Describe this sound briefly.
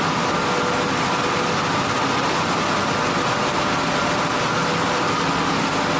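Millet milling plant machinery running: a steady, loud mechanical din with a few steady hum tones.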